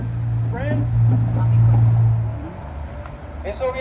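A motor vehicle's engine drone on the street, swelling towards the middle and fading out about two and a half seconds in, with brief fragments of a voice over it.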